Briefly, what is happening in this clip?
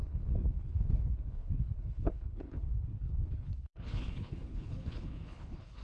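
Wind buffeting an action camera's microphone with a deep, uneven rumble.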